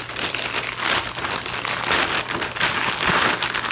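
Plastic poly mailer bag crinkling and rustling as hands pull it open and lift it. There are several sharper crackles along the way, the loudest about two and a half seconds in.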